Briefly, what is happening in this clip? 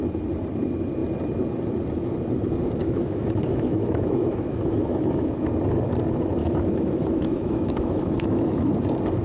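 Model diesel multiple unit running along the track.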